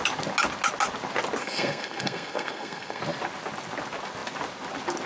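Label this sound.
clicks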